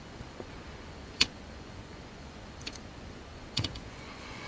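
A few small, sharp clicks and taps as the opened telescope hand controller's circuit board and plastic connector parts are handled: one crisp click about one and a half seconds in, a lighter one near three seconds, and a quick cluster of clicks near the end.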